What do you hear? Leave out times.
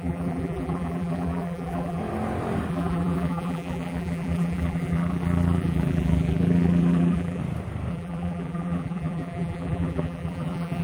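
Street traffic.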